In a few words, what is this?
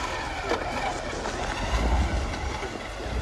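car engine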